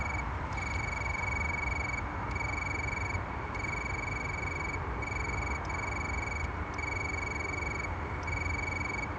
Wanheimer Str., Düsseldorf, Deutschland - Zikaden (?) in Deutschland
Gewerbepark in Duesseldorf - Lichtenbroich german cicades (or what's that?)
4 September 2021, 22:56